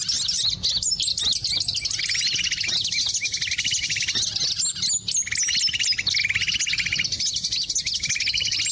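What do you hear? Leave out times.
Dense, continuous chattering of many small songbirds calling at once: high-pitched chirps and rapid trills.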